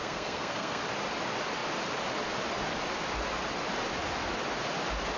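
Steady rush of water running over rocks in a mountain stream.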